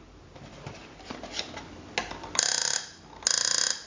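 Spark gap of a homemade EMP device firing in two bursts of about half a second each, a rapid crackling buzz of sparks jumping the gap as high voltage is fed to the coil. Quiet handling noise comes before the bursts.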